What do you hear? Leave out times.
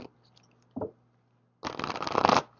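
A deck of oracle cards being shuffled by hand: a few soft clicks.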